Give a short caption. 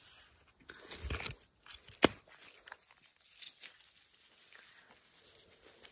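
Crunching and tearing of moss and forest-floor litter as a mushroom is twisted and pulled out by hand.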